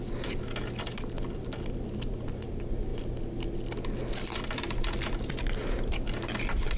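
Scattered light clicks and rustling from hands handling a paper tag with a small metal chain attached and picking up a pair of scissors. The clicks come more often in the second half.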